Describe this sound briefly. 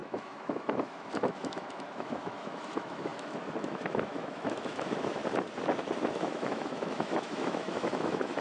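Steady road and wind noise heard from inside a moving vehicle, with irregular short knocks and rattles throughout.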